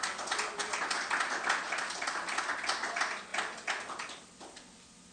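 A congregation applauding, a dense patter of many hands clapping that dies away about four seconds in.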